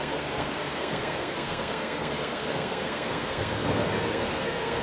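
Muddy floodwater from a cloudburst upslope pouring down a rock face onto a road and rushing across it: a steady, even rush of water.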